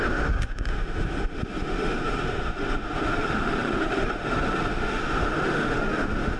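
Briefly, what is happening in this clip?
Super Puma helicopter hovering close by, its rotor and turbines running as a steady heavy noise with a high whine on top.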